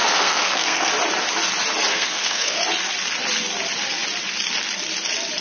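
Dosa batter sizzling on a hot nonstick tawa as it is poured and spread round in circles with a ladle. It is a steady hiss, loudest at the start and easing off slowly.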